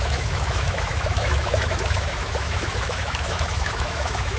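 Shallow creek faintly trickling and burbling over stones, with a low steady rumble underneath.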